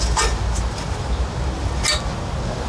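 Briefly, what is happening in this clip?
Brake pad being worked out of a car's front caliper bracket.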